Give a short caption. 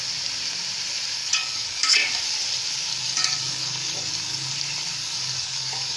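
Onions frying in oil in a pan with a steady sizzle.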